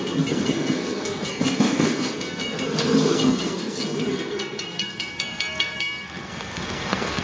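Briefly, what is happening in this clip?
Ontario Northland train rolling past.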